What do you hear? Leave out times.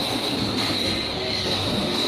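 JR West commuter electric train running into the station and slowing to a stop, its wheels clacking over rail joints under a steady high-pitched wheel squeal, with thin motor tones.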